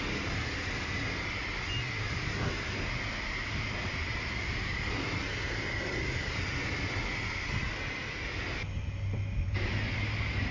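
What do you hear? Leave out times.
High-pressure wand at a self-serve car wash spraying water onto a car's body, rinsing off soap.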